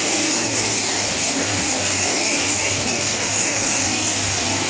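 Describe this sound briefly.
Race car engines running at speed as the field laps a dirt oval, heard as a steady, loud drone.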